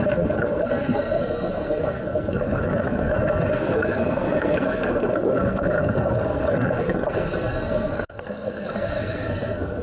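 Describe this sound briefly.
Underwater ambience on a scuba dive.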